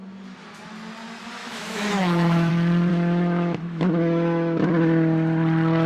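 The tuned turbocharged TFSI engine of a VW Golf Mk2 Rallye hillclimb car running hard as the car climbs towards the listener, growing much louder about one and a half seconds in. The note cuts out twice, about a second apart, with a sharp crack each time: upshifts with backfires.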